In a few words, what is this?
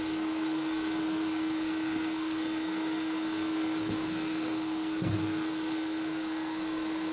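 router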